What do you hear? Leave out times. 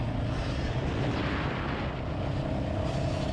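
ATV engine running under load at speed across soft sand, with wind rushing over the mounted camera's microphone. The engine note rises and falls with the throttle.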